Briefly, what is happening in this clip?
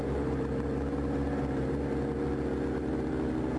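Kawasaki Z1000 inline-four motorcycle engine running steadily at low revs while riding slowly, heard from on the bike.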